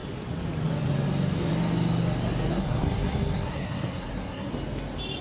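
A motor vehicle passing close by, its engine hum growing louder over about two seconds and then fading away.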